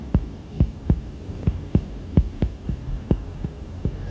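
Stylus tip tapping and clicking on a tablet's glass screen while handwriting, about eleven light, irregular taps.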